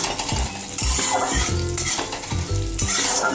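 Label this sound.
frying food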